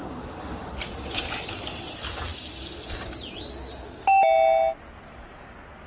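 A short two-note descending chime, like a doorbell ding-dong, sounds once about four seconds in and is the loudest thing here. Before it there is steady outdoor trail noise.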